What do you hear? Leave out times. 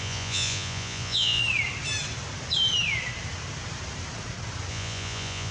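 A bird calling over a steady hiss.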